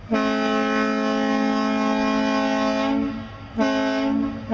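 Deep air horn with two notes sounding together: one long blast of about three seconds, then a short blast, and a third blast starting near the end, the pattern of a ship's horn salute.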